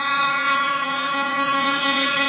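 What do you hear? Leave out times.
A snowmobile's two-stroke engine, an Arctic Cat ZR 600, running at high revs while it skims across open water. It grows louder as it comes closer, holds at full throttle.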